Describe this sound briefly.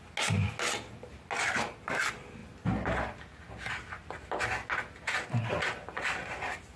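Putty knife scraping and smearing joint compound into the corner joint of a gypsum cornice, in short irregular strokes.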